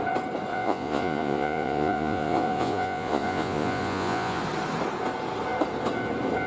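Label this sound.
train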